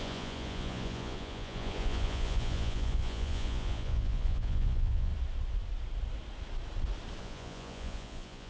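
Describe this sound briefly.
Heavy storm surf crashing and surging against a concrete seawall.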